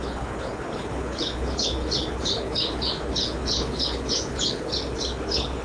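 Canary Islands chiffchaff singing: a run of short, high notes at about three a second, faint at first and louder from about one and a half seconds in.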